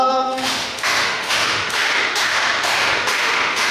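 A hall audience clapping together in time, a steady beat of about two claps a second, following a leader's hand signals in a clap-along practice; the claps stop near the end.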